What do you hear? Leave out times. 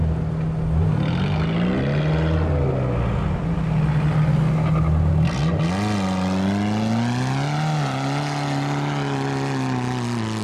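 Engines of modified off-road 4x4 trial vehicles revving hard, pitch rising and falling over and over as they claw up steep sand banks, several vehicles one after another.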